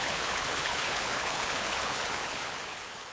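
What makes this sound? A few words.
rain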